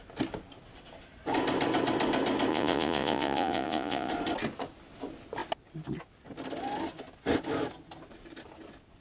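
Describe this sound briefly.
Electric sewing machine stitching.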